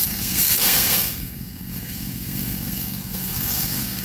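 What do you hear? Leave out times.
Tall thatching grass rustling as it is cut and handled.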